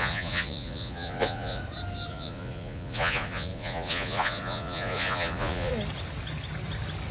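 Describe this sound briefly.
Hands splashing and knocking in shallow muddy water while snails are picked out by hand, a few short sharp splashes in two clusters, over a steady high insect-like buzz with a pulsing chirp.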